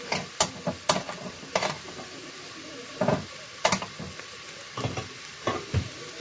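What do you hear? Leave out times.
Marinated pork chops and pork belly sizzling on an electric indoor grill: a steady hiss with irregular sharp pops and crackles.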